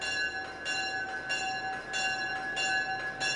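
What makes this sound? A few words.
locomotive bell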